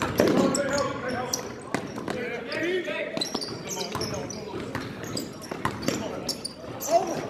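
Live basketball play on a hardwood court: the ball bouncing with sharp knocks, sneakers squeaking in short high chirps, and players' voices calling out.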